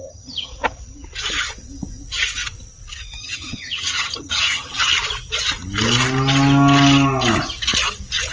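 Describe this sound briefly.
Hand milking of a cow.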